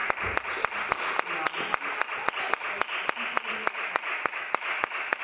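Spectators applauding a point, with one person's fast, even clapping, about five or six sharp claps a second, standing out over the general clapping; it dies away near the end.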